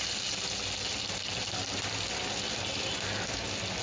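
Chopped onions sizzling in hot oil in a kadhai with crackled cumin and mustard seeds: a steady hiss with scattered crackles, loudest at the start and easing slightly as the onions settle into the oil.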